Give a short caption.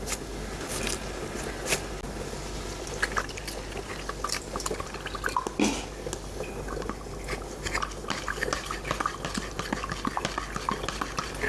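Hand whisk beating a wet mixture in a bowl.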